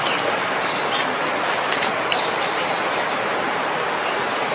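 Steady outdoor forest ambience, an even hiss of background noise. Over it a small creature gives a high, thin note repeated about three times a second, starting about half a second in and stopping near the end.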